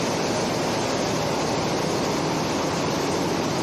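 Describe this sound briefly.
Ship's engine room: loud, steady machinery noise from running engines and auxiliaries, with a few faint steady hums under it.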